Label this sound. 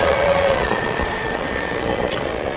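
RC car motor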